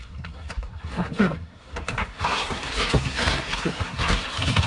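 A bucket of snapper tipped into a boat's fish box: wet fish sliding, slapping and thudding against the plastic, with a denser rush of sliding and thumps in the second half.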